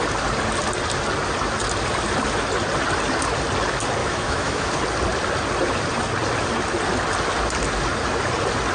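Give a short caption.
Shallow mountain river flowing over a gravel bed: a steady rush of running water.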